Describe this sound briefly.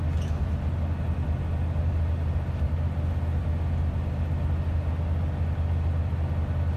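Wright Scania Solar single-decker bus heard from inside the passenger saloon on the move: a steady low engine drone with road noise.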